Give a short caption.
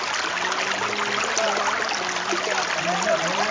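Shallow creek running over flat rock ledges: a steady babble of water.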